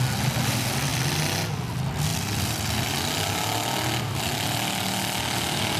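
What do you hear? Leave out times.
Several demolition derby cars' engines running together, their pitch rising and falling as the cars rev and manoeuvre.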